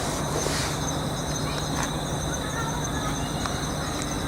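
A steady chorus of insects chirring in several high, pulsing trills, with a few soft clicks scattered through it.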